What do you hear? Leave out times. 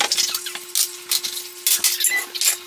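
Kitchen containers, bowls and measuring cups being set down on a countertop.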